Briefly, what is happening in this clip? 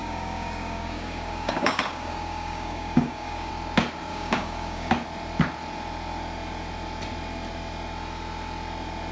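Mallet strikes on a pneumatic flooring stapler driving staples into red oak floor planks: about fifteen sharp knocks at uneven intervals, three of them louder bangs. A steady hum runs underneath.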